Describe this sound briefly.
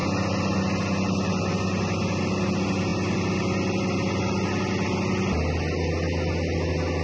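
Tractor's diesel engine running steadily while towing a stuck car out of floodwater.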